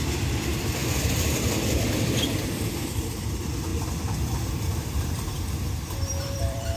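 Passenger coaches of a train rolling along a station platform: a steady low rumble of wheels on rails. Near the end, a few steady tones start one after another.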